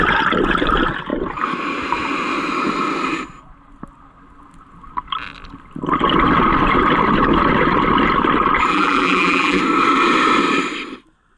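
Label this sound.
diver bubbles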